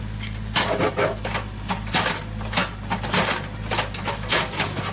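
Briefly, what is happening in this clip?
Mini crawler excavator's engine running steadily while its bucket digs.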